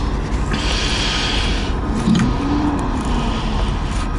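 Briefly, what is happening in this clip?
Scattered sharp clicks and knocks, a handful of them louder, over a steady low rumble.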